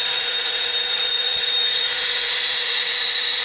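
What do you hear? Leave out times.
CNC router spindle running with a steady whine, its small end mill milling slots in aluminium plate with a continuous cutting hiss.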